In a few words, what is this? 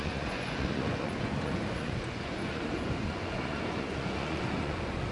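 jet airliner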